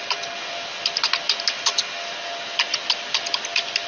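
Typing on a computer keyboard: irregular keystroke clicks in two quick runs, about a second in and again near the end.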